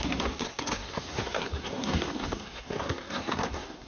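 Irregular rustling with many light clicks and knocks as shopping purchases and their bag are handled.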